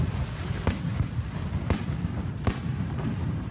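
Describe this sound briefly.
Aerial fireworks shells bursting.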